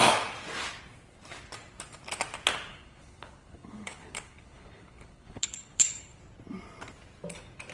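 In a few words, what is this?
impact wrench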